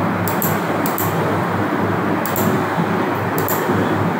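Computer mouse button clicking about five times, each click a quick press-and-release pair, faint over a steady low hum of microphone noise.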